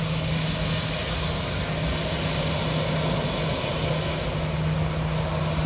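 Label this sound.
aircraft engine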